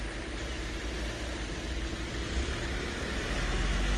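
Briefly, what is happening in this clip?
A train passing over the level crossing.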